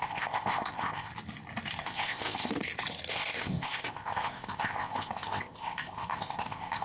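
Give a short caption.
Dog eating from a plastic bowl: continuous wet smacking, licking and chewing.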